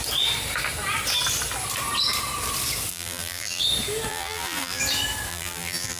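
Small birds chirping in short, repeated calls, over a low steady hum and a few faint clicks.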